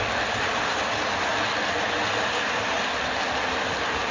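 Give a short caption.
O gauge model train running on three-rail track: a steady rolling rumble of wheels and motor.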